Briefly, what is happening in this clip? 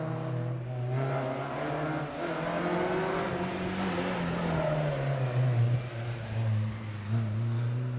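Porsche 968 CS's 3.0-litre four-cylinder engine revving hard as the car drives past at speed.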